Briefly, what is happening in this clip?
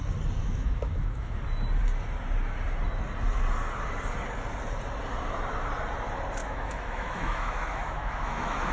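Low, steady rumble of a car's engine and tyres on the road, heard from inside the moving car's cabin.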